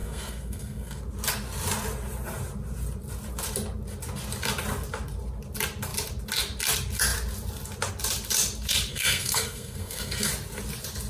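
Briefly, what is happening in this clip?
Clear plastic wrapping on a canvas print crinkling and tearing as it is pulled and cut off, with the cardboard box rustling.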